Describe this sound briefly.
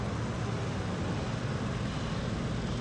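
A large group of small 50cc two-stroke mopeds running together as they ride past, blending into one steady, dense buzz.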